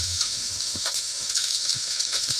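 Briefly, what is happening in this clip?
Chicken shami kababs shallow-frying in hot oil in a pan.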